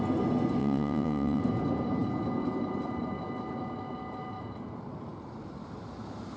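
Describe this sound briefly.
Freight train of rail tank wagons rolling past, a steady rumble of wheels on the rails.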